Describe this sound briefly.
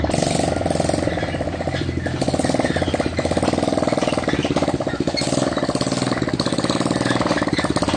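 Motorcycle engine running on a homemade jugaad vehicle, driven along under way.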